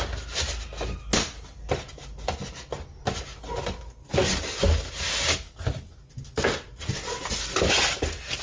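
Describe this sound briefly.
Cardboard box and polystyrene foam packaging being handled.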